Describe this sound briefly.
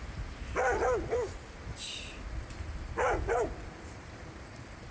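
A dog barking.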